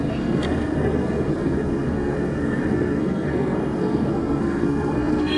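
Steady low background rumble with a faint hum, machine-like noise that holds an even level.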